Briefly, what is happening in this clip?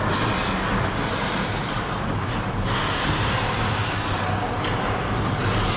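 Garage door opener closing a sectional garage door: a steady mechanical rumble of the motor drive and the door panels running down their tracks.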